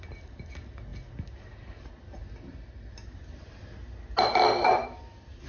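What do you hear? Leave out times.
Silicone spatula scraping batter out of a plastic bowl into a frying pan, with small clicks and clinks.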